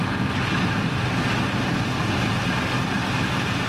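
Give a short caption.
John Deere 9560STS combine harvester running steadily while harvesting corn, its engine and threshing machinery making a constant, even drone.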